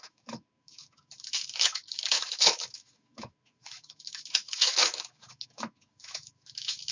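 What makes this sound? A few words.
card pack wrapper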